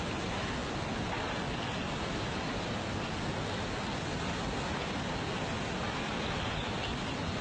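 Tsunami floodwater surging through a coastal town: a loud, steady rush of churning water.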